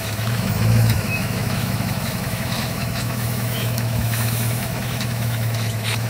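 Chevrolet Suburban engine running at low speed, a steady low drone that swells briefly about half a second in, as it slowly tows a heavy chicken coop on shed dolly wheels.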